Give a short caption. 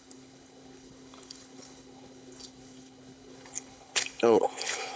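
Thin plastic bag crinkling and lime wedges being handled and squeezed over tacos, with small scattered ticks and rustles.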